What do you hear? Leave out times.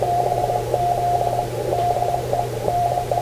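Morse code (CW) received on an Icom IC-7300 transceiver: a steady beep near 700 Hz keyed on and off at about 20 words per minute, over hiss squeezed into the radio's narrow CW filter. The other station, N4EEB, is sending a reply to WB5YBZ with thanks for the call and an RST 599 signal report.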